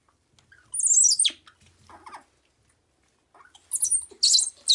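Baby macaque screeching in distress while pinned under a pet pig: one shrill falling squeal about a second in, then a rapid run of shrill squeals near the end.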